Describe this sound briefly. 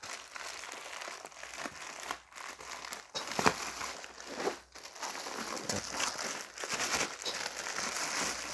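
Plastic courier mailer packaging being handled and pulled open by hand: continuous crinkling and rustling of thin plastic film, with occasional sharper crackles.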